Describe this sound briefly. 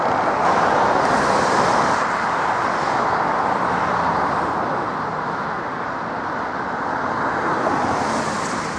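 Steady roar of engines: road traffic passing nearby mixed with jet aircraft taxiing.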